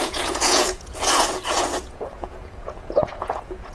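Luosifen rice noodles slurped into the mouth in two long sucking draws, followed by a few quieter wet mouth clicks.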